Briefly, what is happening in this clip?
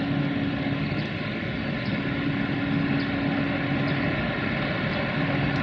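V63 electric locomotive hauling a freight train slowly past.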